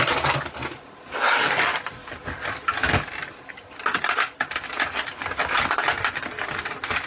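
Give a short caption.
A plastic infrared remote-control toy car being stripped down by hand: irregular clicks and clatter of plastic parts and small tools being handled and set down.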